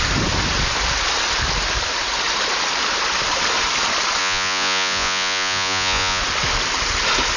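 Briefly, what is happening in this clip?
Water from a small mountain cascade running down a rocky gully, a steady rush.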